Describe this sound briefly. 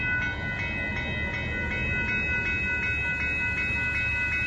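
Amtrak Texas Eagle passenger train passing through a level crossing, a steady low rumble of the train going by. Over it the crossing's warning bell rings rapidly and evenly.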